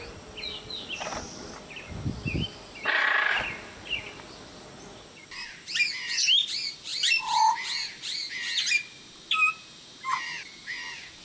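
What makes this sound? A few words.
macaw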